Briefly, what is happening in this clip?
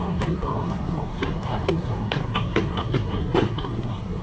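A person biting into and chewing crispy batter-fried breadfruit.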